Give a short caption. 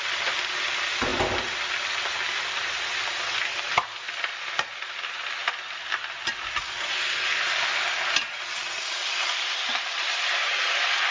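Cubed raw pork sizzling as it goes into hot oil and browned onions in a stainless steel pan.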